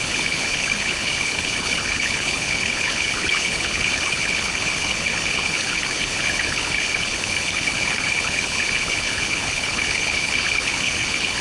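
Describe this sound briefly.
Shallow creek water trickling and burbling steadily over rocks close by.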